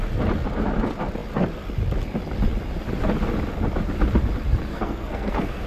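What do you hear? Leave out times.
Specialized Turbo Levo electric mountain bike riding down a dirt trail: tyres rumbling over the ground, with frequent knocks and rattles from the bike over bumps.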